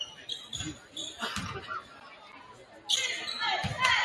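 Basketball bouncing on a hardwood gym floor: a few separate thumps as a player dribbles up the court. Voices from the gym rise near the end.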